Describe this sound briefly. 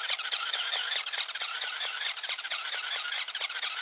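A small motor in a homemade contraption.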